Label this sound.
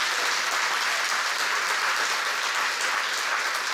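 applause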